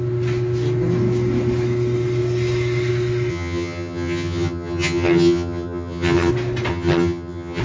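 A handful of sharp clicks from a hand caulking gun as it is worked while sealing a window frame. They fall in the second half, over a steady low hum.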